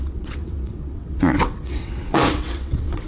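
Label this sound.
plastic wrapper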